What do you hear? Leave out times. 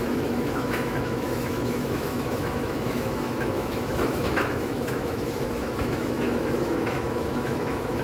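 Roller hurricane shutter lowering, its motor humming steadily as the slats run down the guide rails, with a few light clicks.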